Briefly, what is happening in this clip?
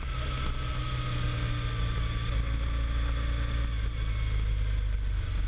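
Motorcycle engine pulling hard up a climb.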